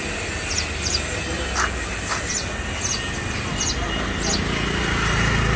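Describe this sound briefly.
Street ambience.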